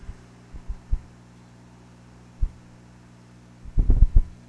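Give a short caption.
Irregular dull low thumps picked up by a desk microphone over a steady electrical hum.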